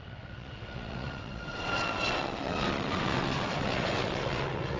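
Boeing 737 MAX's CFM LEAP-1B turbofan engines at takeoff thrust as the jet lifts off and climbs out. A high fan whine falls slightly in pitch, and the rushing engine noise grows louder about two seconds in.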